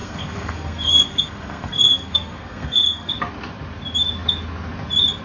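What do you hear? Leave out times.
Hand-cranked pasta roller squeaking with each turn of its crank as a sheet of pasta dough is rolled through.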